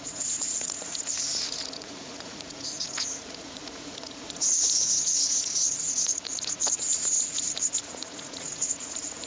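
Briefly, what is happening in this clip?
A single manicou crab hissing, creaking and clicking: two long spells of high hissing crackle.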